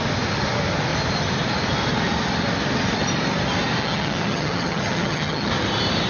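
Steady road traffic of motorbikes and cars circling a roundabout, with a short horn toot near the end.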